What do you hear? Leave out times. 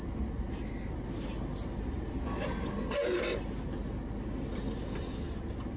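Suzuki Jimny crawling slowly over rocks: a steady low rumble of the engine and drivetrain.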